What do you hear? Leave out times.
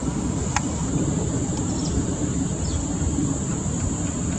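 Outdoor insect chorus: one shrill, unbroken high-pitched note, over a low background rumble.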